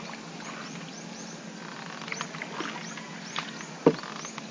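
Short high chirps repeat over a steady low hum. About four seconds in, a single sharp knock comes from the paddle striking the wooden outrigger canoe.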